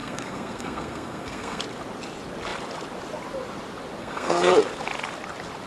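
A steady background of surf. About three-quarters of the way through comes one short, loud, raspy call from a juvenile northern elephant seal, lasting about half a second.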